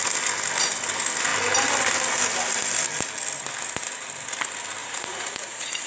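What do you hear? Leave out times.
Electric arc welding on steel reinforcing bars: a steady high noise.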